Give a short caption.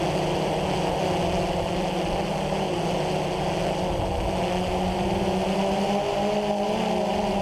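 DJI Phantom FC40 quadcopter's four electric motors and 9450 propellers, heard from the on-board GoPro as a steady, loud multi-tone whine whose pitches waver up and down together as the throttle shifts, with a low rough rumble underneath.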